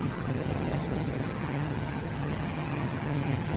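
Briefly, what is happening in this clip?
Busy road traffic: cars moving and idling in congestion, a steady rush of noise with a low engine hum underneath.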